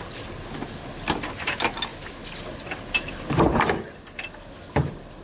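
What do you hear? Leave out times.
Small metal engine parts clinking and knocking against each other and the metal basin as they are scrubbed by hand in dirty oil, in irregular scattered strokes.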